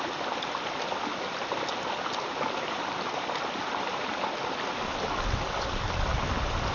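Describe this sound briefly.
Stream water rushing steadily over rocks, with a few sharp clicks in the first part.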